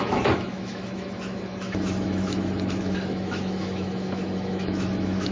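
Two short knocks about half a second apart, then the steady low hum of an open refrigerator with a faint rushing noise that grows a little louder about one and a half seconds in.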